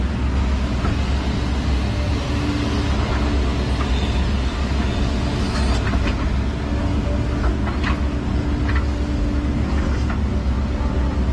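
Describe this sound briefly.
Heavy diesel earthmoving machine running steadily under load, a deep drone with a steady whine, and scattered clanks and knocks from the machine at work.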